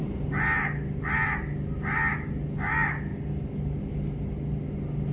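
A crow cawing four times in quick succession, the calls evenly spaced a little under a second apart.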